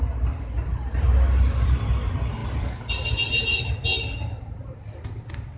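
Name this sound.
ambient noise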